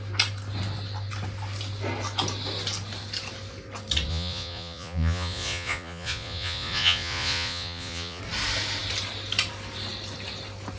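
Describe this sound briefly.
People eating a meal of chicken curry with roti and rice: chewing, with many scattered small clicks and taps from the food and plates, over a steady low hum.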